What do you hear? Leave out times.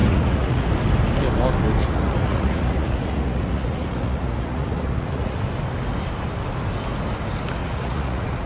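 Fast river current rushing and swirling, with wind buffeting the microphone.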